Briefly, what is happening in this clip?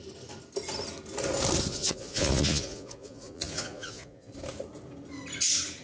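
Budgerigars chirping and chattering in short repeated bursts.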